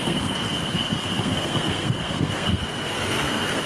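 Strong wind gusting and buffeting the microphone in irregular low thumps over a steady rushing noise, with a steady high-pitched whine running underneath.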